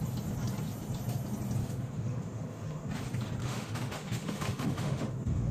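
Vegetables and kitchenware being handled at a kitchen sink: a run of light knocks and clatter in the second half, one sharper knock near the end, over a steady low hum.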